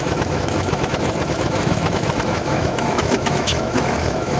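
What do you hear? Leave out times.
Steady crackling hiss of stick (arc) welding on a steel grille frame.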